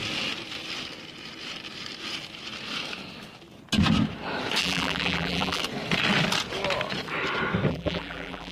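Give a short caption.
Cat food and its packaging being handled to serve the cats.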